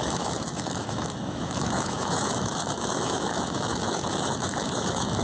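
Light rain falling on the leaf litter and trees of a forest, with wind: a steady hiss with faint scattered ticks.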